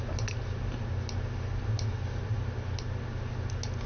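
Computer mouse clicking about seven times at uneven intervals, some in quick pairs, as right-clicks add curve nodes to a shape outline. A faint steady low hum runs underneath.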